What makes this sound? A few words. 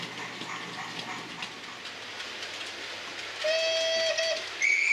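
steam locomotive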